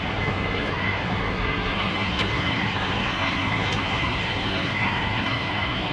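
Fire truck engines running steadily, a loud continuous drone with a constant high-pitched whine over it.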